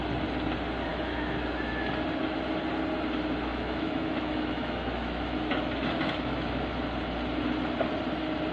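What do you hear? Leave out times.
Diesel engine of a compact tracked excavator running steadily while it digs soil, with a few sharp knocks from the work scattered through.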